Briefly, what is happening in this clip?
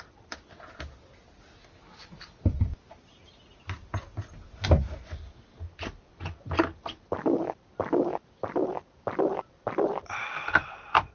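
Hands taking apart a Makita DUC353 18-volt battery chainsaw: irregular clicks, knocks and short scrapes of its plastic housing, sprocket cover, bar and chain being handled and set down.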